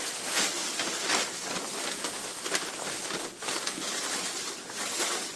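Shredded newspaper packing rustling and crackling as hands dig through it, a continuous run of small crinkles.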